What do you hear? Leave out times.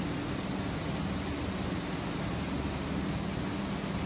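Steady din of zipper-tape needle looms running in a weaving shop: an even, dense rushing noise with a steady low hum underneath.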